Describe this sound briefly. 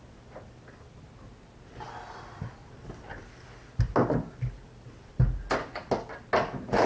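Cordless impact driver hammering nuts down onto the stainless bow-eye studs from inside the hull, in two long runs of rapid, even strikes with a short pause between, after a few quiet knocks. It is run in a slow start-and-stop way because stainless threads tend to gall.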